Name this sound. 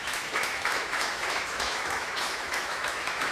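applause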